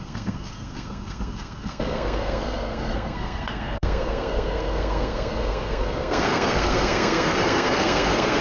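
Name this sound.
blowtorch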